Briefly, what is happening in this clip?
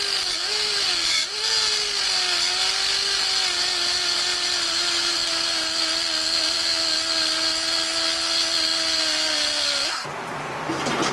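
Handheld grinder with an abrasive cut-off disc cutting through steel roller chain clamped in a vise.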